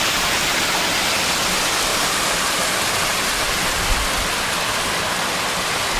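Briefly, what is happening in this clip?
Steady rushing of a mountain stream and waterfall.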